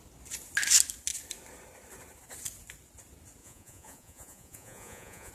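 Ballpoint pen scratching on lined paper in short sketching strokes, with one louder scratchy scribble about a second in.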